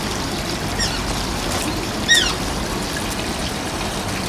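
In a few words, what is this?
otter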